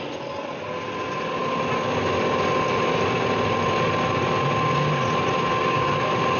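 Metal lathe running while a small crankshaft's crank pin is being turned, a steady machine drone with a thin, steady high whine of the cut that sets in about half a second in.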